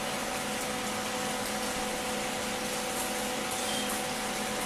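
Beef pieces sizzling in hot oil in a frying pan: a steady hiss with faint crackles, over a steady hum.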